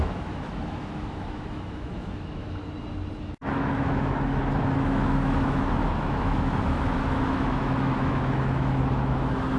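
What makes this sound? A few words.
road traffic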